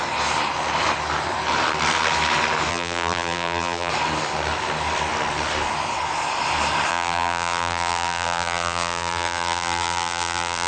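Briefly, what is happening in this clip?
Large-scale radio-controlled Bell 206 JetRanger model helicopter with a turbine engine in flight: a steady turbine whine over rotor noise.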